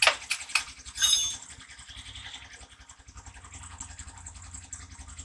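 Quick, even metal tapping at a truck wheel hub, about four taps a second, that stops about a second in. A brief metallic ring follows, then only faint scraping and ticking.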